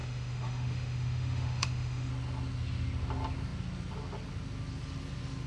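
A steady low hum, with a single sharp click about one and a half seconds in and a few faint handling sounds.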